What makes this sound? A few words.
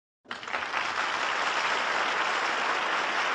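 applause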